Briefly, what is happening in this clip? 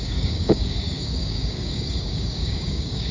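Evening insect chorus, with crickets trilling steadily at several high pitches, over a low rumble.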